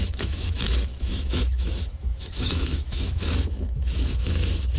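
Beaded polystyrene foam being scraped and torn out of a round access hole in a small boat's hull by hand: a run of irregular scratchy rubs and scrapes over a steady low rumble.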